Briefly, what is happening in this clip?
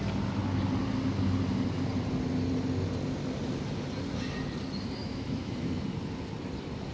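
Small car engine running at low speed as the car manoeuvres, with a steady low rumble.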